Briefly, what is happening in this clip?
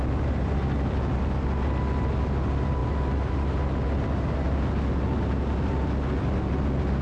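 De Havilland Tiger Moth biplane's engine and propeller running steadily in flight, with the rush of wind over the airframe.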